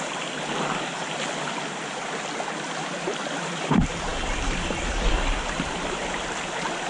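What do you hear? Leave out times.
Shallow stream riffle, water running steadily over gravel and rocks.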